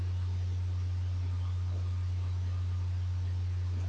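A steady low hum, one deep unchanging tone, over a faint hiss.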